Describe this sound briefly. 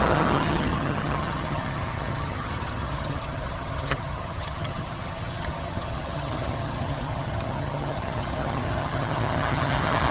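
Cars passing on wet roads, their tyre hiss swelling and fading several times, over a steady hiss of rain.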